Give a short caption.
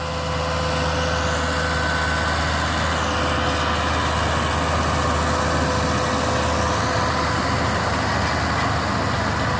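Turbocharged SAME Tiger 100 tractor's five-cylinder diesel running steadily at working revs while driving a Feraboli Extreme 265 round baler baling straw.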